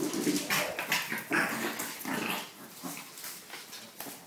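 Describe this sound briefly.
A whippet puppy and a Maltese x Chihuahua play-fighting on a tile floor: a faint, irregular run of scuffling and clicking claws mixed with small dog whimpers.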